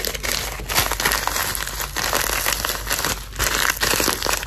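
Clear plastic zip bag of dried herbal mix crinkling as it is handled and turned over, a continuous run of small crackles with the loose herbs shifting inside.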